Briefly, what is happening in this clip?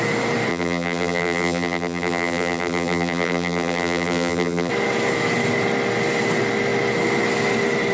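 Stroke sander running, its long abrasive belt sanding a wooden autoharp panel pressed down with a hand block: a steady, loud machine noise with a constant hum and a higher whine.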